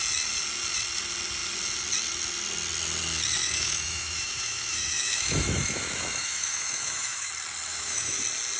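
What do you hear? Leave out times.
Cordless drill running a step drill bit up into a truck mirror base.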